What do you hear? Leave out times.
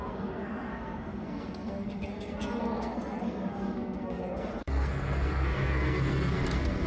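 Indistinct chatter of many people in a crowded room, no single voice standing out.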